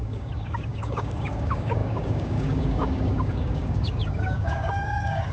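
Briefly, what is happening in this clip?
Young Vietnamese and Brazilian-breed chickens clucking as they peck at grain, with many short high chirps throughout.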